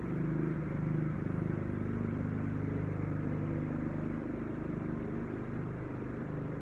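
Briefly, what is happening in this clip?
Walk-behind gas lawn mower engine running steadily under cutting load.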